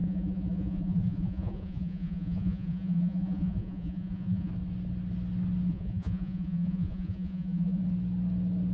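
Fishing boat's onboard machinery running with a steady low drone, with a single sharp click about six seconds in.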